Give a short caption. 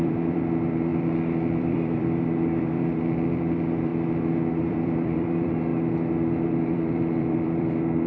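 Steady in-flight cabin noise of an airliner: an unbroken engine drone with a few steady low hums over an even rush of air.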